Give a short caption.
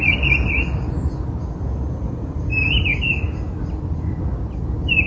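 Small birds chirping.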